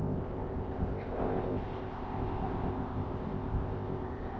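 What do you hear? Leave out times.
Scooter riding along a path: a steady hum at one constant pitch over continuous wind and road rumble.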